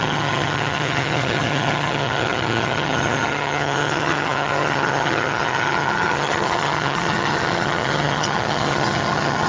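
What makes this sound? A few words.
tractor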